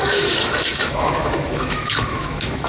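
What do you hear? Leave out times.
Close-miked chewing of a mouthful of chicken momo.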